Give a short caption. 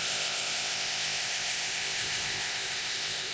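Knife grinder (belt grinder) motor spinning up and running steadily.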